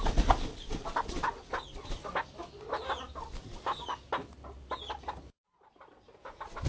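Hens clucking softly in short, scattered calls, mixed with handling and rustling clicks. There is a sharp knock at the very start, and the sound cuts out for about a second near the end.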